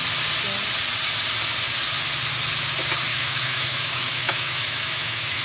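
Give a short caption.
Chicken leg pieces hitting hot oil in a frying pan, setting off loud, steady sizzling that slowly eases off.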